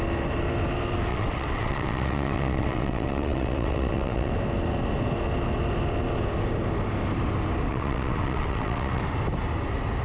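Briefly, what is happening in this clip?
Motorcycle engine running steadily under way, with a constant haze of road and wind noise.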